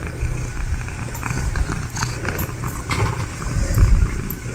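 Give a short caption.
Orange tabby cat purring while being petted on the head, a low, pulsing purr.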